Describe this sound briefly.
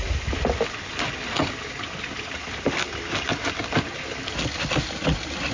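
A cleaver chopping through crusty baked pide onto a wooden cutting board, giving about eight sharp knocks at uneven intervals, with wooden platters being knocked against the table.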